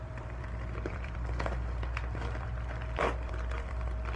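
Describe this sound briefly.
A mail package being handled and opened by hand.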